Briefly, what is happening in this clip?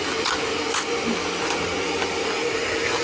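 Clear plastic lids of takeaway sushi-roll trays being handled and opened.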